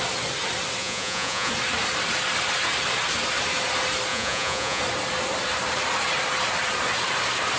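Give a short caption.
Pet dryer blowing air through a long flexible hose onto a wet dog's coat: a steady rushing hiss over a faint steady motor tone, swelling and easing a little.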